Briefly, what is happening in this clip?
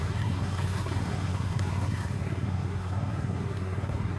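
Single-cylinder petrol engine of a riding lawn mower running at a steady speed as the mower drives across the grass.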